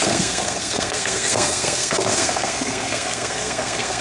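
Wooden spoon stirring flour into cooked onions in a stainless steel stockpot, a few soft scrapes and knocks against the pot about half a second, one and a half and two seconds in, over faint sizzling.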